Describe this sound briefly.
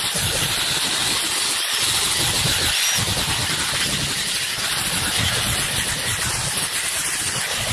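Compressed-air spray gun spraying a wooden boat hull.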